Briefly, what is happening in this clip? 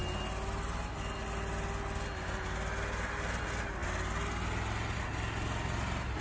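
Heavy diesel engines of a crawler bulldozer and a UD Nissan concrete pump truck running steadily.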